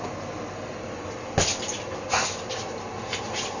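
A dog pushing a ball about on a tiled floor: one sharp knock about one and a half seconds in, a softer knock shortly after, then a few light taps.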